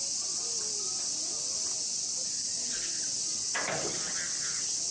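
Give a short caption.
Steady high-pitched chorus of cicadas.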